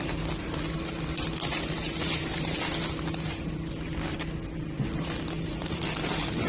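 Clear plastic wrapping film crinkling and crackling in short bursts as film-wrapped tissue packs are squeezed and handled, over the steady hum of a running packaging machine.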